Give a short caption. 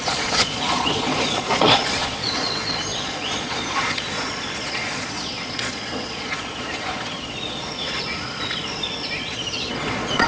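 Steady outdoor background with birds chirping.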